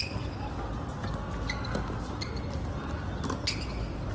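Tennis rally on a hard court: sharp pops of the ball off the racket and off the court, a few in all, with short high squeaks of rubber-soled tennis shoes on the court surface in between.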